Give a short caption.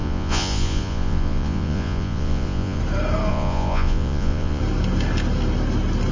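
A truck engine idling steadily, a low even rumble heard from inside the cab.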